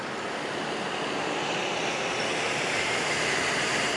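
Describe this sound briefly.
Distant city traffic noise.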